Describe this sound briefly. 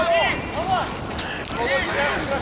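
Distant shouts and calls of several players across the pitch, short bursts of voice coming in two clusters.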